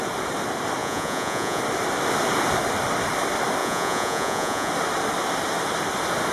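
Heavy surf breaking and washing in, a steady rush of whitewater, swelling with a louder low rumble near the end.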